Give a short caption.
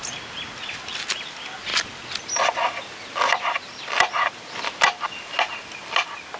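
Kitchen knife chopping an onion on a wooden cutting board.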